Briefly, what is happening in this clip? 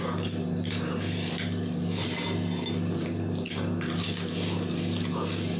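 A person eating french fries with a fork from a bowl: chewing and scattered light clicks of the fork against the bowl, over a steady low hum.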